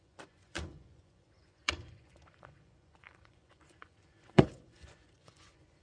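Wood knocking on wood: split firewood pieces dropped onto the woodpile and a round log set down on the chopping block, three main thuds with the loudest about four and a half seconds in.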